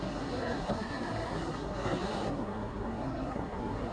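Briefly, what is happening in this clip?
Steady rush of a fast-flowing mountain creek over rocks.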